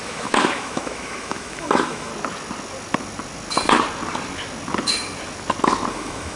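Tennis ball struck by racquets in a rally, a sharp hit about every two seconds, five in all, with softer knocks in between.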